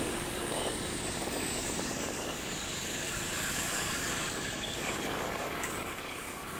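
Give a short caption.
Steady road and traffic noise from a vehicle driving through city streets.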